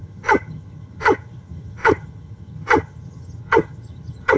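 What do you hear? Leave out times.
Recorded call of the bird sold as 'ayam tembaga' played through a horn loudspeaker on a bird-trapping amplifier.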